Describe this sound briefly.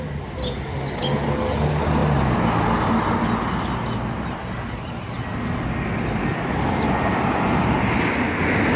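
Outdoor traffic noise swelling and fading as cars pass, with faint bird chirps.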